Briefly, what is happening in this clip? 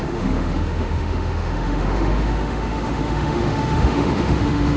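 Mack RD690S dump truck's EM7-300 diesel engine running as the truck drives slowly, the engine note falling and rising.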